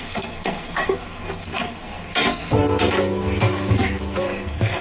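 A steel spoon scrapes and clicks against a stainless steel pan as chopped vegetables are stir-fried, with the vegetables sizzling.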